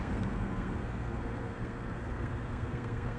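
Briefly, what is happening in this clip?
Electric scooter riding along a road: steady road and wind noise with a thin, steady whine.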